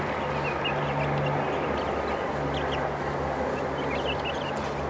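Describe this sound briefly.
Backyard poultry calling faintly: short high chirps and clucks scattered through, over a steady low hum.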